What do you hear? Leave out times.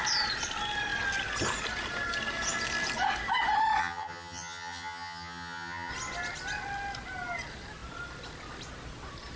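Rooster crowing several times, with hens clucking and small bird chirps in between.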